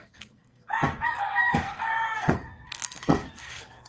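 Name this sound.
rooster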